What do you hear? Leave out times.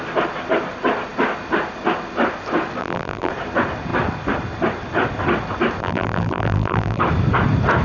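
Two steam locomotives, NSW C36 class 4-6-0 3642 and C59 class 2-8-2 5910, working hard on a steep climb: a fast, steady beat of exhaust chuffs.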